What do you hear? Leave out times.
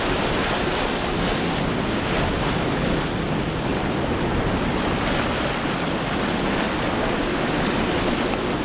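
Surf and rushing water with wind buffeting the microphone.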